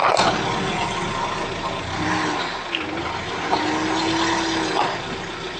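A car tyre rolling onto a wooden board of upright nails: a dense burst of crackling and clicking at the start, another sharp crack about a second in, then a few scattered clicks.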